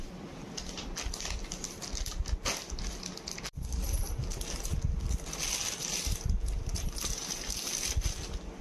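Crinkling and rustling of plastic packaging and silk sarees as they are unpacked and handled, with low handling rumble on the phone microphone. The sound cuts out briefly about three and a half seconds in.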